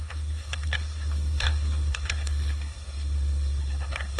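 Scattered light plastic clicks and ticks as a squeeze bottle of medium CA glue is worked along the seams of a 3D-printed panel, its nozzle touching the print, with a small cluster of clicks near the end. A steady low hum runs underneath.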